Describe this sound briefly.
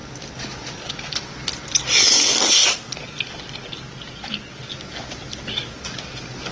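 Close-up mouth sounds of eating soup dumplings.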